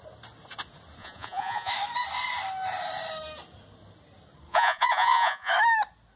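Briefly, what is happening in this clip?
Gamecock roosters crowing repeatedly, about seven crows in turn, some loud and close and others fainter and farther off.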